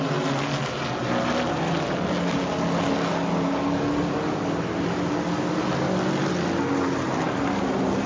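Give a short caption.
A field of super truck race vehicles running laps on a short oval, their engines overlapping and rising and falling in pitch over and over as they pass.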